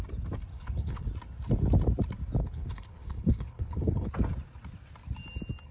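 Ridden horse's hooves clip-clopping on a paved path as it moves along at a brisk gait, over a low rumble.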